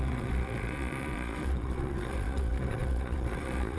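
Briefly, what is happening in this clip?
XY 1100R 4x4 buggy's engine heard onboard while racing over a gravel track, its revs rising and falling. A heavy low rumble runs under it throughout.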